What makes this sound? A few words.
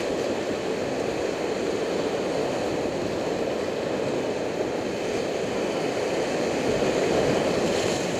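river rapids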